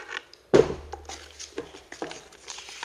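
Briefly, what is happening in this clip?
Cardboard box flaps and a paper leaflet being handled, with irregular rustling and crinkling throughout.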